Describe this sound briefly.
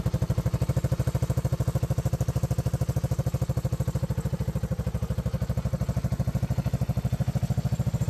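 Honda ATC200S three-wheeler's air-cooled four-stroke single-cylinder engine idling steadily, with an even, rapid putter from the exhaust.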